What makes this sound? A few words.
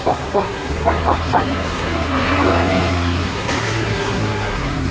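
animal call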